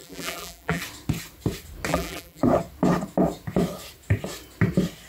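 A thin wooden stick scrapes orange sponge batter out of a plastic bowl into a parchment-lined baking tray. The quick, irregular scraping strokes come about three a second.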